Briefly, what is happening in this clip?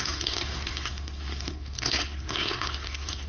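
Hands squeezing, pressing and stretching clear slime packed with floam beads and sprinkles, giving irregular sharp clicks and crackles.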